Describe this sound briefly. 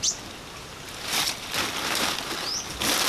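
Dry banana leaves and stems crackling and rustling as they are handled and stepped on.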